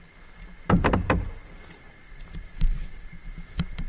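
Sharp hollow knocks: a quick run of four about a second in, then single knocks about a second apart.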